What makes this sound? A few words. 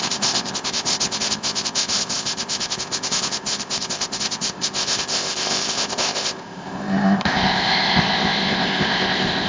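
spray gun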